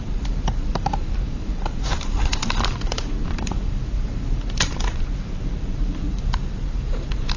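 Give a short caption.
Paper rustling and crinkling from a hardcover picture book being held up and moved.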